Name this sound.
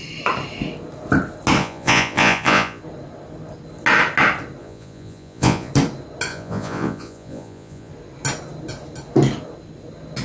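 knife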